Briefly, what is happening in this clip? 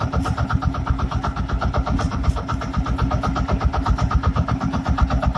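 Small outrigger fishing boat's engine running steadily with a fast, even pulsing beat.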